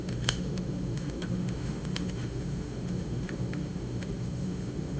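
A square of origami paper being folded and creased by fingers against a tabletop: scattered short paper crinkles and taps over a steady low background hum.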